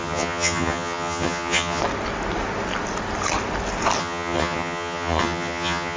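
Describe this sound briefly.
Close-miked chewing: irregular crisp crunches and wet mouth clicks as a raw green vegetable is bitten and chewed.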